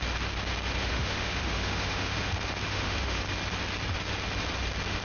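Steady hiss and low hum of an old film soundtrack, with no other sound standing out.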